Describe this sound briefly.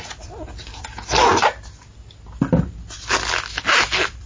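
Paperboard knife box being slid open and its contents handled: a few short, quiet scrapes and rustles of cardboard and packaging.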